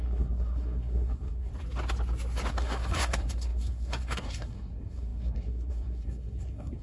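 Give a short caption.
Steady low rumble of handheld-phone and store background noise.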